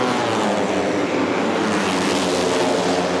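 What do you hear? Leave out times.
A pack of Moto3 racing motorcycles with 250 cc single-cylinder four-stroke engines, running at high revs as they pass. Several engines overlap, their pitch rising and falling.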